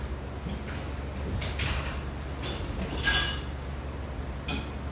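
A few short knocks and clinks of kitchen things being handled, a couple with a brief metallic ring, about two to five seconds in, over a steady low hum.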